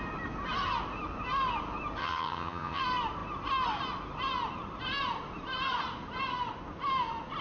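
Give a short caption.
Gulls calling.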